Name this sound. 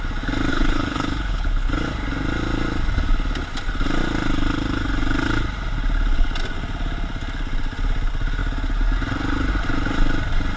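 dirt bike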